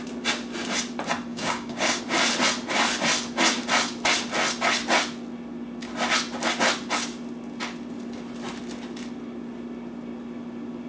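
A cat scratching and pawing granular litter in a plastic litter box: quick scraping strokes in one long bout, then a shorter second bout, then a few single scrapes before it stops, leaving a faint steady hum.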